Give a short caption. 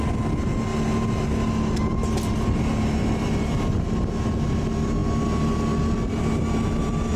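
ATV engine running steadily while riding.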